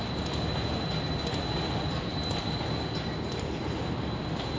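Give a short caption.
Automatic folder gluer and box-forming machine running steadily: an even mechanical rumble of its belts and rollers.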